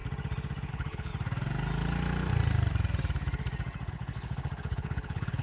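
A vehicle engine idling steadily, a low pulsing hum that swells for a moment about halfway through, with a few faint bird chirps.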